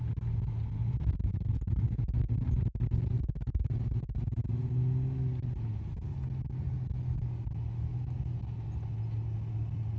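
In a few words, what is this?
car engine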